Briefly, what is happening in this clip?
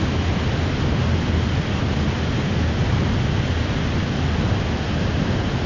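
Steady rushing noise of airflow and engine over a wing-mounted camera on a T-28 Trojan rolling down the runway after landing, an even roar with no distinct beats or tones.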